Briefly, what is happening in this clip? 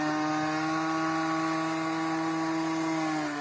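Radio-controlled aerobatic model airplane's small engine running in flight, a steady buzzing tone that dips and swells in pitch as the plane manoeuvres and passes.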